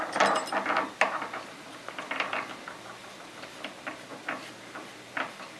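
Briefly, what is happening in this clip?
Small metal clicks and clinks from hands working a hex key and the steel shaft and bearing housing of a Bridgeport rotary table.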